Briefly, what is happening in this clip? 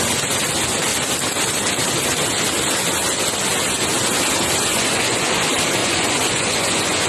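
Heavy rain pouring steadily onto a water-covered street, a dense even hiss.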